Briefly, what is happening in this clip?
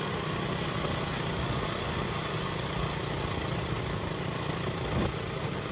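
Mini bike's small engine running hard at road speed, with wind rushing over the microphone.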